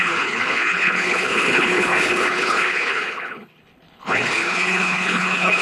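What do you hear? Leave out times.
Chainsaw running at high revs, cutting into a maple log during carving, its pitch dipping briefly as the chain bites.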